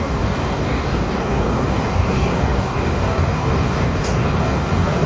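Steady running noise of a Taiwan Railway 'Round-the-Island Star' tourist train carriage in motion, heard from inside: a low rumble with a faint click right at the start and another about four seconds in.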